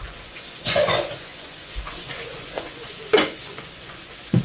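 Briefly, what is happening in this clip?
Pangasius fillets frying in a pan, sizzling steadily.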